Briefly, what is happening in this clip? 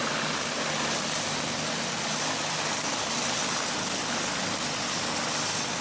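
Bell 429 helicopter's four-bladed main rotor and twin turbine engines running close by, loud and steady.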